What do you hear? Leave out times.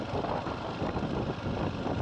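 Single-cylinder four-stroke KTM dirt bike engine running under way on a rough scrub track, with frequent knocks and rattles from the bumps.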